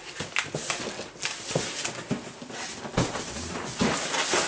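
Scattered light knocks, clicks and rustling, a few every second.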